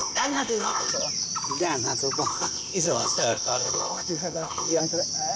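Domestic fowl clucking in short, repeated calls over a steady high insect drone.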